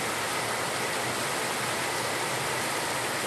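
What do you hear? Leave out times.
Heavy rain falling on a concrete yard: a steady, unbroken hiss of the downpour.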